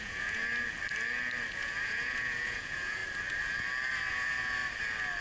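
Ski-Doo Summit 800 E-TEC two-stroke twin snowmobile engine revving up and down over and over as the rider blips the throttle working across and up a powder slope, with a steady high-pitched hiss underneath.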